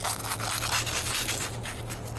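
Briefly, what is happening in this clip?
Cheetos Twisted corn snacks being chewed close to the microphone: a quick, irregular run of crunches.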